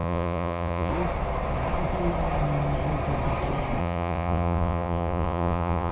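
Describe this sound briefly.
Steady engine and tyre rumble of a car driving at speed, heard from inside the cabin.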